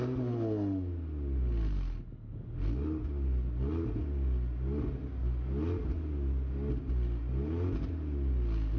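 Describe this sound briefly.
Mazda CX-3's 2.0-litre four-cylinder petrol engine heard at the exhaust tip, blipped repeatedly while stationary.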